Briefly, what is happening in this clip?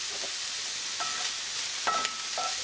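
Shredded chicken and onions sizzling steadily in oil in a cast-iron skillet, with a wooden spoon scraping and knocking against the pan now and then as it is stirred.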